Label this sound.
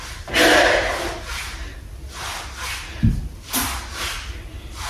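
breathing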